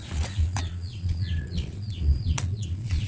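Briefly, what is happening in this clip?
A small bird calling.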